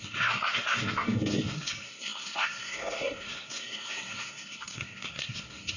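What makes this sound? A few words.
water splashing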